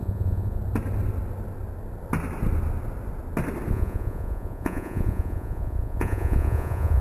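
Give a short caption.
Wire whisk stirring flour and wet ingredients in a glass bowl for naan dough.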